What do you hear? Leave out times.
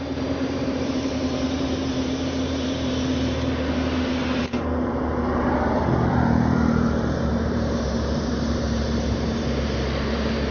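Isuzu truck diesel engines pulling up a steep hill.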